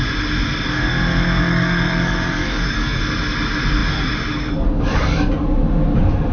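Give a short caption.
Tornos Swiss GT 32 CNC lathe machining a brass bolt: a steady mechanical whine of the spindle and drives with several high tones.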